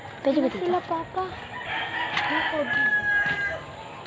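A rooster crowing: one long call from about two seconds in, lasting nearly two seconds, after a few short calls.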